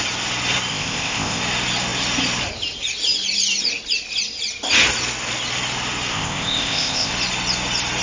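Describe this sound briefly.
Automatic water-mist sprinkler: ceiling nozzles spraying mist with a pump humming beneath.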